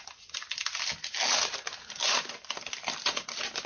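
Crinkling of a Panini Mosaic basketball card pack wrapper handled and pulled apart by hand, in irregular rustles with sharp crackles, loudest about a second and a half and two and a quarter seconds in.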